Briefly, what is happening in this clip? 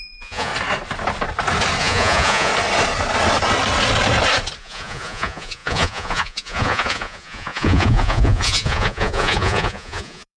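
A large foil sheet crinkling and rustling as it is unfolded, handled and pressed against a log wall.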